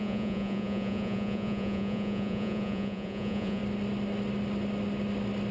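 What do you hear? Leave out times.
Harvest machinery engines, a tractor and a combine, running steadily with a constant low drone over a wash of mechanical noise.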